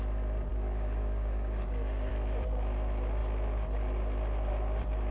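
A 15-inch American Bass HD car-audio subwoofer playing a loud, steady, very deep bass note, heard from outside the car through the trunk and body panels.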